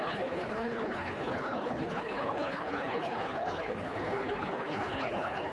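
Dense chatter of a large crowd, many voices talking over each other at once. It starts abruptly just after the start and stays steady and loud.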